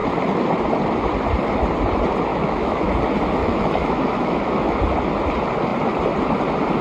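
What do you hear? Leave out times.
Shallow snowmelt creek running over stones: a steady, unbroken rushing babble of water.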